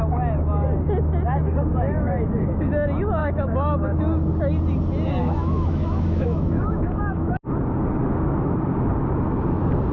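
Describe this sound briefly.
Coast Guard boat under way.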